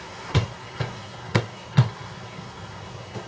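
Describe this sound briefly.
A baby slapping and patting her hands on the lid of a painted toy chest.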